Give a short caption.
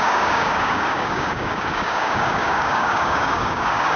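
Jet airliner engines running with a steady, loud rushing noise.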